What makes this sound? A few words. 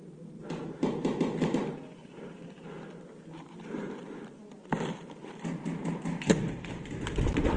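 rubble footsteps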